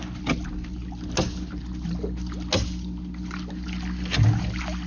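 A few sharp knocks and clatter inside a small fishing boat, the loudest two about a second and a half apart near the middle, over a steady low motor hum.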